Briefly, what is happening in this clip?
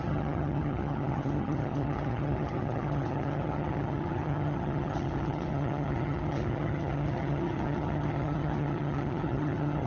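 Copenhagen Metro train running through its tunnel, heard from inside the passenger car: a steady rumble with a constant low hum beneath it and a few faint clicks.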